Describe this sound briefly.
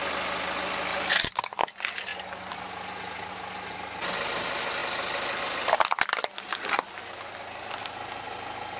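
Car engine idling under a slowly rolling tyre, broken several times by clusters of sharp cracks and snaps as the tyre crushes plastic toys. The steady hum changes character at each edit.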